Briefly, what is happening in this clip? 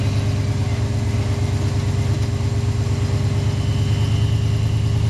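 V8 engine of a tube-chassis rock crawler buggy running at low, shifting revs as it crawls up a boulder ledge.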